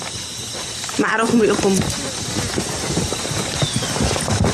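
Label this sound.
voice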